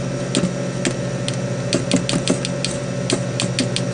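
Irregular light clicks and ticks as a battery-driven Star-Challis coil and a 1-inch neodymium sphere magnet tug and jerk against each other on a tabletop, over a faint steady hum.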